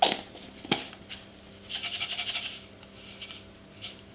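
A small lidded container of tiny foam balls shaken quickly to mix the colours, a rapid dry rattle lasting under a second, with shorter shakes after it. Two knocks come first as the container is handled.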